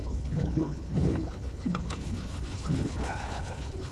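Water lapping around a small boat over a steady low rumble, with soft scraping and a few light clicks from a knife cutting squid on a plastic cutting board.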